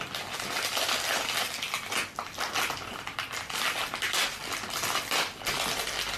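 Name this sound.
wrapper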